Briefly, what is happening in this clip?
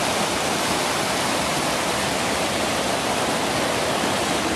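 Fast alpine mountain stream rushing and splashing over boulders in whitewater: a loud, steady rush of water.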